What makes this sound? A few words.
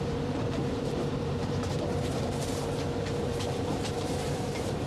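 ferry engine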